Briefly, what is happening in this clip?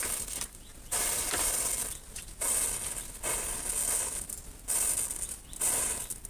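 A chain of matchsticks burning, the match heads catching one after another with a crackling fizz that comes in uneven spurts with brief drop-outs.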